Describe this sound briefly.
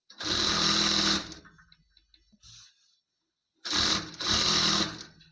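Jack single-needle industrial lockstitch sewing machine stitching a seam in short runs.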